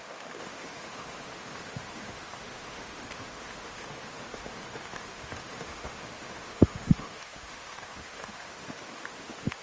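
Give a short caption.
Steady rain falling on a nylon tent fly and the surrounding leaves, with a few sharp knocks.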